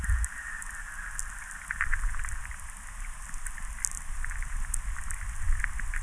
river Sventoji, Lithuania, underwater and atmospheric VLF
hidden sounds at/in river Sventoji. underwater captured with hydrophone and atmospheric electricity captured with VLF receiver